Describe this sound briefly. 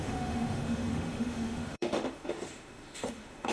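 Fish-shaped pitha deep-frying in hot oil with a steady sizzle.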